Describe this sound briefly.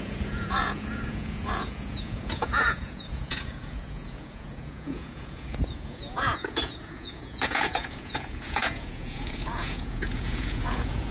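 Crows cawing now and then.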